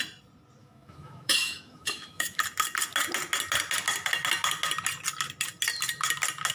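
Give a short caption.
Fork beating a raw egg in a stainless steel bowl.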